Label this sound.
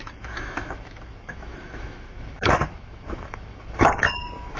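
hand tools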